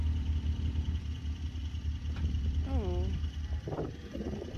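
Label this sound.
UTV engine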